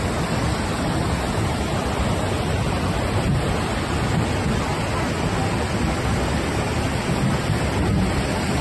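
Steady rush of water from a rocky mountain stream spilling over a small weir.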